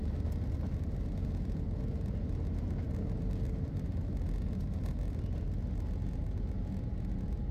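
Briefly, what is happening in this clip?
Cabin noise inside a jet airliner rolling along the runway after landing: a steady rumble of the engines and wheels.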